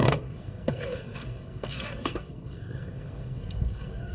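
Perforated metal skimmer stirring and scraping in a steel karahi of boiling milk: a few scraping strokes, the strongest at the start and about two seconds in.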